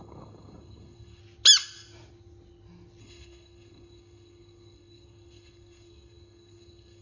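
One short, sharp, high-pitched squeak, rising in pitch, a little under two seconds in, over a faint steady hum.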